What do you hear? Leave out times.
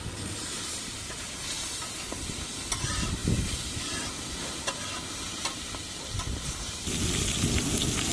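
Marinated shark fish pieces shallow-frying in oil.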